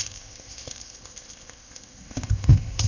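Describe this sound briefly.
Jingling and light clicking of a hard jerkbait's treble hooks and rings as a freshly landed largemouth bass is handled and unhooked, in scattered short clicks over a steady low hum.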